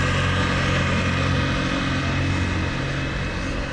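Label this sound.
motor scooter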